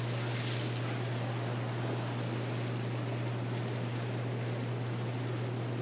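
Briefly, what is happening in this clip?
Ocean waves washing in.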